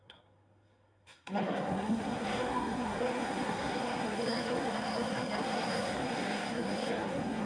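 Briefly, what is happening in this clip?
A few faint clicks.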